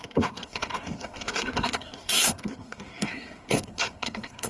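Handling noise of dash cam cable being worked into the car's A-pillar and plastic dash trim: scattered clicks, knocks and rustles, with a short sharp rasp about halfway through.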